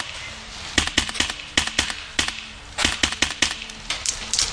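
Airsoft guns firing: a string of sharp cracks, some single and some in quick runs of two to four, getting denser near the end.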